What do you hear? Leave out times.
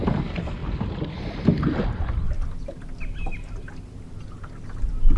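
Wind rumbling on the camera microphone.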